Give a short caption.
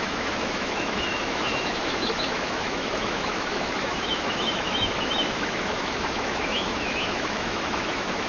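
Rocky forest stream rushing steadily over boulders, with songbirds singing over it: scattered chirps and several quick trills.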